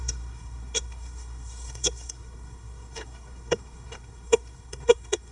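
Metal detector giving about a dozen short, irregular chirps as its search coil is swept back over the dug hole, rechecking the hole for a remaining target.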